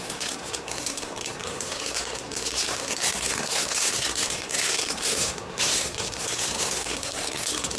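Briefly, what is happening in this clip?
A clear plastic jewelry bag crinkling as metal costume jewelry (necklace, bracelet, ring) is worked into it, with small metallic clinks.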